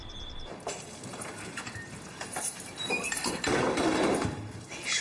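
Dishes and cutlery clinking and clattering at a kitchen sink during washing-up, with a louder rush of noise about three and a half seconds in, likely the tap running.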